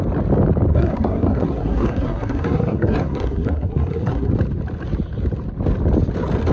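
Motorcycle riding over a rough stony track: the engine running under a heavy rush of wind on the microphone, with frequent short knocks and rattles from the rocks and gravel under the wheels.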